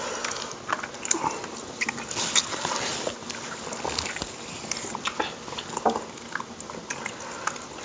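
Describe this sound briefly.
Close-miked eating: chewing of fufu and meat with soup, full of small wet mouth clicks and smacks.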